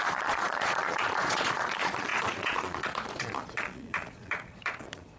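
Audience applause, dense at first, thinning to a few scattered single claps about three and a half to four and a half seconds in before dying away.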